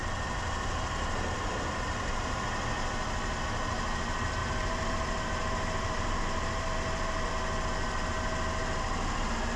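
Worn 2007 Dodge Caravan engine running steadily at a slightly raised idle while Seafoam cleaner is drawn into its intake through a vacuum hose, with a steady whine over the engine note.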